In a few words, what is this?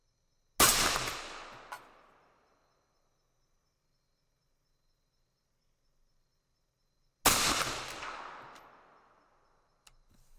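rifle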